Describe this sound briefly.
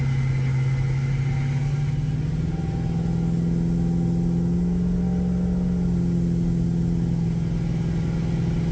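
Torqstorm-supercharged V8 of a RAM R/T pickup running at cruising speed, a steady engine drone whose pitch steps up and down a few times as engine speed changes.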